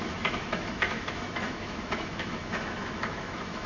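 Soundtrack of a film projected in a screening room: a steady hiss of street ambience with faint, regular taps a little under twice a second.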